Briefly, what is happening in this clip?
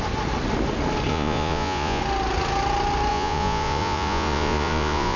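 Onboard sound of a 9 hp go-kart engine running hard.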